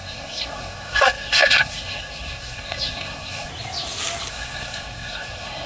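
Three short, loud squawks close together a little over a second in, typical of a chicken or other domestic fowl, over faint scattered bird chirps.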